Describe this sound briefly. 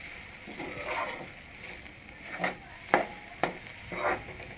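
Spatula stirring and scraping chopped okra and crushed peanut powder around a metal kadhai, about ten uneven scrapes over a steady low sizzle of frying.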